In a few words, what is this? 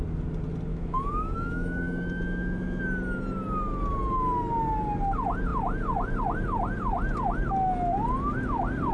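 siren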